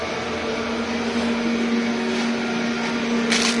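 A steady low hum over faint room noise, with a short hissing rustle about three and a half seconds in.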